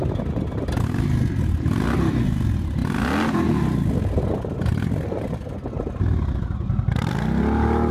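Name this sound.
motorcycle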